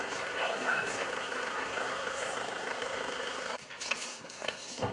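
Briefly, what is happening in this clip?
A run of sharp clicks and knocks.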